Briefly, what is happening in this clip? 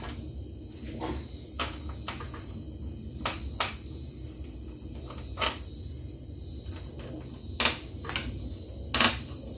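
Scattered light clicks and taps of hand work on an LCD TV's chassis as screws are taken out to free the T-CON board, irregularly spaced.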